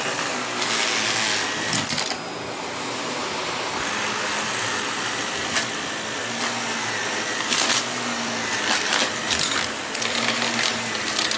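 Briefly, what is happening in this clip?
Bagless upright vacuum cleaner running over carpet, its motor giving a steady whine.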